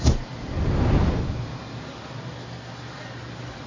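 A single sharp knock just after the start. Then a road vehicle passes, its rushing sound swelling and fading over about a second, over a steady low hum.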